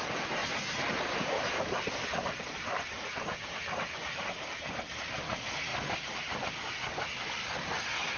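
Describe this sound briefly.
Hot-water pressure washer spraying through a long lance onto the metal side boxes of a flatbed truck: a steady hiss of the jet with a rapid, crackling spatter of water striking the panels.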